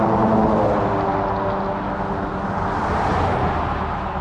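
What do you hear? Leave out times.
Wind rumbling on the microphone, with vehicles passing on a road.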